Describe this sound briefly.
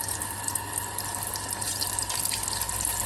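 Water from a tap running into a ceramic sink and splashing as paint is rinsed off painting tools by hand, with many small drips and splashes.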